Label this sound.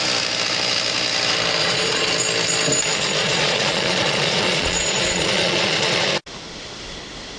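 chainsaw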